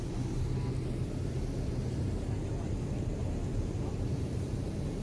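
Steady, loud, low rumble with a hiss over it inside the cabin of a Boeing 767-400ER airliner during boarding.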